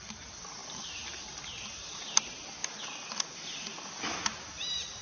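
Baby monkey giving short high squeaks that fall in pitch, about four of them over a few seconds, then a quick run of rising chirps near the end, while begging for milk; sharp clicks and taps are mixed in.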